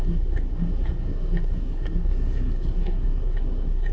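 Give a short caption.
Inside a Renault truck's cab: the diesel engine running steadily at low road speed.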